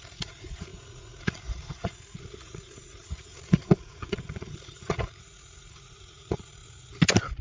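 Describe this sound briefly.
Scattered light clicks and taps of small hand tools and switch parts against a radio transmitter's plastic case and the workbench during switch soldering, a few of them sharper, over a faint steady hiss.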